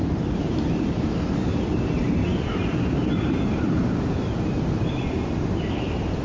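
Steady low outdoor background rumble, with faint short bird chirps several times across it.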